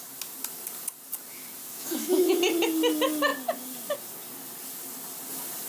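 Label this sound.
child laughter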